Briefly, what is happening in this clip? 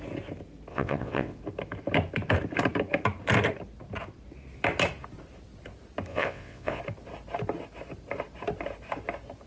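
Plastic Lego bricks clicking, knocking and rattling as the parts of a brick-built candy machine are handled, slid and pressed together. There are several louder sharp clacks.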